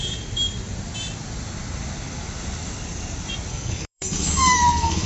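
Road traffic: a steady low rumble of engines with a few faint, short high chirps. After a brief dropout about three and a half seconds in, the rumble comes back louder, and a short high-pitched cry falls in pitch.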